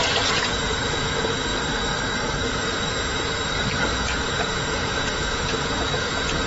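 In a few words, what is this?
pouring liquid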